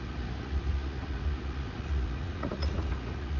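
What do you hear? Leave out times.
A steady low rumble throughout, with a few light clicks and taps: hand work pushing a plastic expanding clip into the car's bumper and screwing it home.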